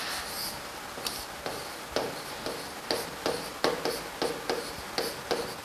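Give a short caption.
Writing on a dark board with a marker-like pen: a series of short scratchy strokes and light taps as a word is written out.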